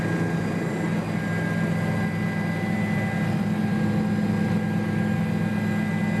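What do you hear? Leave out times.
Helicopter engine and rotor noise inside the cabin: a loud, steady din with a constant high whine over a low hum, as the helicopter comes in to land.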